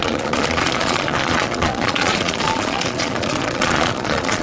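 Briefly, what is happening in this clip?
Plastic zip-top bag crinkling and rustling as hands squeeze and shake it to mix sliced cucumbers with a soy sauce and vinegar pickling liquid and bonito flakes.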